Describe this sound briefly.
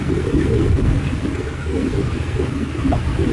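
Low, uneven rumbling and rustling of handling noise close to the microphone, with a few faint ticks, as a small catfish is held and handled right in front of the camera.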